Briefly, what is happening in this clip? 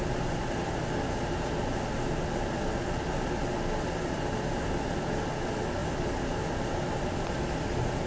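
A door being shut.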